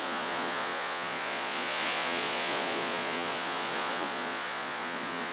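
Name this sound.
ocean waves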